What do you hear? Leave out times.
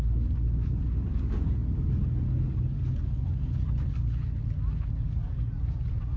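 Steady low rumble of outdoor ambience.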